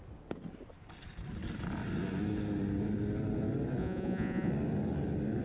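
Many enduro dirt bike engines revving and accelerating away from the start line, building up about one and a half seconds in and then running loud and steady.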